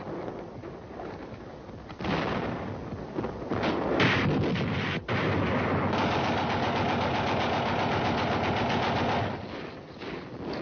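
Gunfire on a battle soundtrack: rapid machine-gun fire and shots, with the loudest blast about four seconds in.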